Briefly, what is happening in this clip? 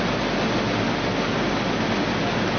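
Grain dryer running under test after its broken drive chain was repaired: a loud, steady machinery noise that holds unchanged throughout.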